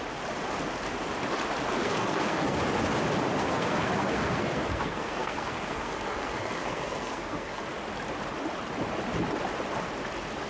南濱公園, Hualien City - sound of the waves
sound of the waves
Zoom H2n MS+XY